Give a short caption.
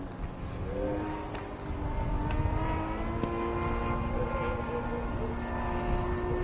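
Engine and propeller of a large radio-controlled model aircraft droning steadily in flight.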